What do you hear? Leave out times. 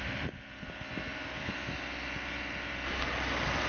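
Steady engine and machinery noise, typical of a crane and heavy vehicles at work on a construction site.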